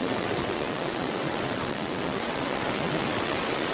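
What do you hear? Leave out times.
Ocean surf washing onto a sandy beach.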